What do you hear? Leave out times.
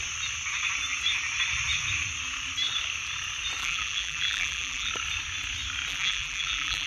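Dense, continuous chorus of many frogs calling at night.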